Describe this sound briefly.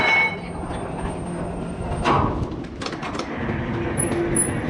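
Sawmill equipment clanking: three sharp metal strikes, one ringing briefly.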